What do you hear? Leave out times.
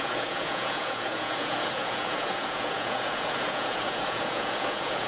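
Food processor motor running steadily at full speed, its blade chopping a bowlful of peeled, blanched tomatoes into smooth puree.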